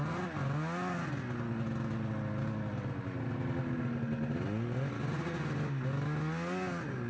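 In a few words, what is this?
snowmobile engine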